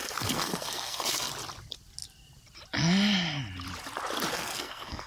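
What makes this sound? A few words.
wading water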